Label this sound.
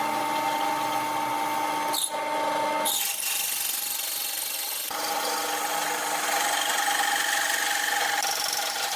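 drill press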